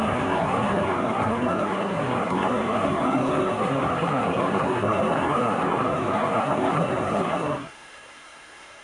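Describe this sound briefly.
Steady road and wind noise from a moving car.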